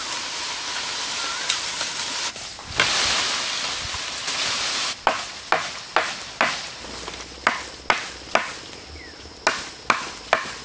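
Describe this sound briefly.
A blade chopping into a green bamboo stem: about a dozen sharp strikes, several in quick succession.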